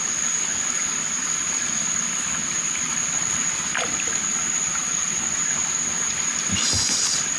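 Soft water lapping and trickling around a small wooden boat on a calm river, with a steady thin high-pitched whine throughout. A short chirp sounds about halfway through, and a brief splashy rustle with a couple of low knocks comes near the end.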